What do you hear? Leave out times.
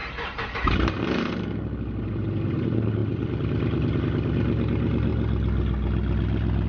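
Chevrolet Camaro 2SS's 6.2-litre V8 starting up.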